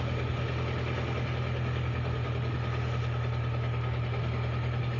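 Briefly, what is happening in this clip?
Fishing boat's engine running steadily under way, a constant low hum that holds the same speed throughout.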